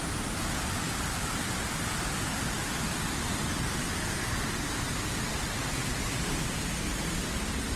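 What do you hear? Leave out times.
Steady rushing roar of the Palovit waterfall: water pouring and crashing close by, an even noise with no breaks.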